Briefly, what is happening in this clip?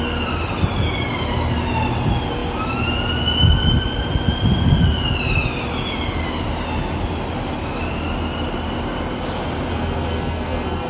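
Emergency vehicle siren wailing.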